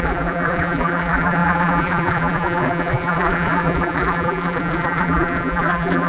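Steady rumble and hiss of a car's interior, the even road and engine noise heard inside the cabin.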